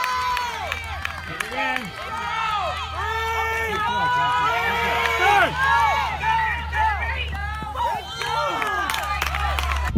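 Spectators at a youth baseball game shouting and cheering, many voices overlapping with no clear words, loudest about halfway through. Scattered sharp claps or knocks are mixed in.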